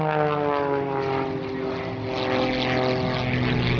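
MXS aerobatic plane's piston engine and propeller droning, the pitch sliding steadily down over the first three seconds and then holding lower.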